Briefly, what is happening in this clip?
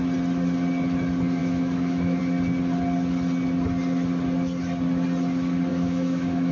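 Longboat's engine running steadily at cruising speed, a constant drone that holds an even pitch and level throughout.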